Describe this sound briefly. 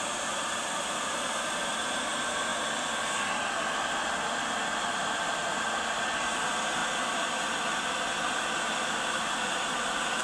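Electric heat gun blowing hot air to shrink heat-shrink sleeving onto a cable end.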